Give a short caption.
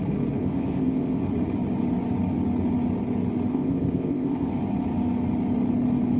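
Electric guitar run through two chains of effects pedals, producing a loud, dense, steady drone of processed noise.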